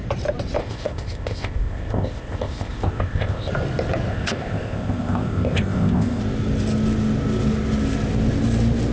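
Metal ladle stirring oyster-fritter batter in a stainless-steel bowl, clinking and scraping against the bowl in a run of quick clicks. About halfway through a steady low hum sets in, and a plastic bag rustles near the end.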